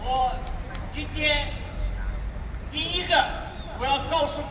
Ketagalan Boulevard, Taipei City - anti-nuclear protesters
anti-nuclear protesters, spech, Sony PCM D50 + Soundman OKM II